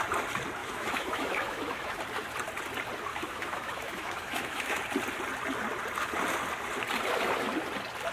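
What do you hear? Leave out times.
Water splashing and rushing as racing kayak paddles cut the water, a dense, continuous wash of splashes and spatters with no steady beat.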